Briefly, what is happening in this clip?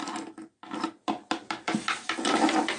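Small plastic toy figures and dollhouse furniture being handled.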